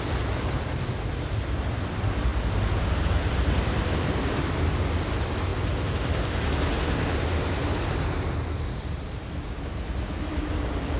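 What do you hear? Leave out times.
A freight train of multi-level autorack cars rolling past close by.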